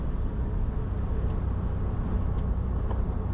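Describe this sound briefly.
Porsche Boxster's engine running at a steady cruise under strong road and tyre rumble, heard from inside the car.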